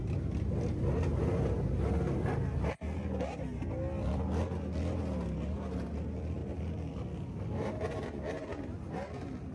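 A stream of motorcycles riding past one after another, engines running and revving, with rising and falling pitch as bikes go by. The sound cuts out briefly twice.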